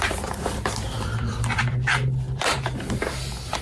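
Plastic DVD cases being handled and shuffled together: several sharp clacks, the loudest about two and a half seconds in, over soft rubbing and rustling.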